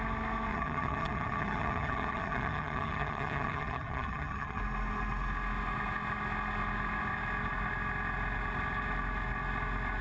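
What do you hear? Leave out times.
Stock Leopard kart's IAME Leopard 125cc two-stroke engine running at a nearly steady pitch, with only slow, slight drifts up and down.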